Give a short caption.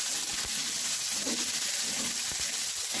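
Garlic, onion and bird's-eye chilies sizzling in hot oil in a wok, with a steady hiss. A metal spatula scrapes and taps against the pan now and then as they are stirred.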